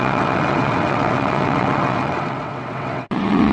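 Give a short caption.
Small battery-powered DC motor of a homemade toy car whirring steadily as it drives the wheels.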